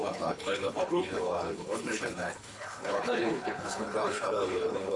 Hradištko, Czech Republic - u kukulinka
Střední Čechy, Česko, European Union, 17 May 2013